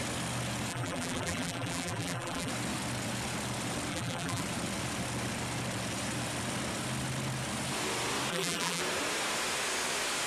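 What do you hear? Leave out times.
Multi-engine modified pulling tractor's engines idling with a steady rumble.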